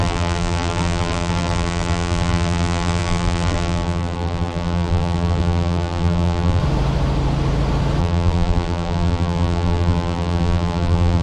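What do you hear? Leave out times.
Helicopter engine and rotor noise heard inside the cabin in flight: a loud, steady drone with a strong low hum.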